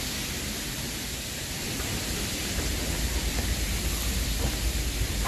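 Steady rushing wind noise on an open ship deck, a hiss with a low rumble underneath that grows a little louder partway through.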